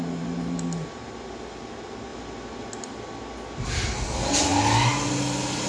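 Tormach MX1100 CNC mill starting its cycle. About three and a half seconds in, the flood coolant comes on with a sudden hissing rush, and the spindle spins up with a rising whine, then settles into a steady hum.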